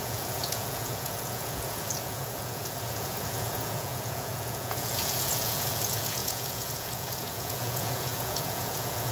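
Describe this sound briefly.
Hot oil sizzling and crackling around akra, grated-malanga fritters, frying in a pan, with scattered small pops.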